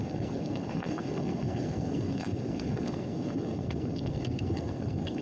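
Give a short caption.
Steady low wash of wind and water around a small fishing boat, with scattered sharp knocks and clicks as a fishing net is hauled in by hand over the side.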